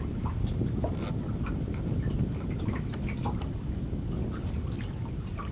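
Small waves lapping at a small wooden sailboat's hull: irregular little plinks and drips over a steady low rumble.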